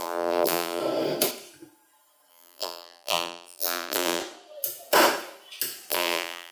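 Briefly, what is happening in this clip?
Small magnetic balls clicking and clacking in irregular sharp clicks as blocks of them are snapped together and set down.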